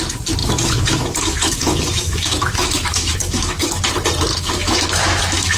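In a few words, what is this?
water pouring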